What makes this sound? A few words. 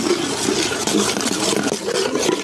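stirring pot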